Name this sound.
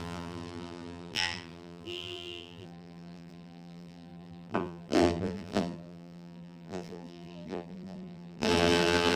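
mixer grinder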